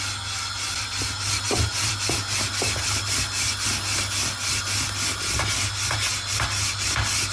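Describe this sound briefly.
Wooden rolling pin rolling paratha dough out on a countertop: soft rubbing passes with scattered light knocks as the pin and dough are moved, over a steady low hum.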